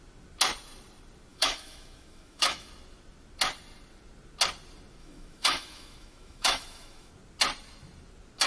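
Clock ticking, one sharp tick each second, over a faint steady hiss.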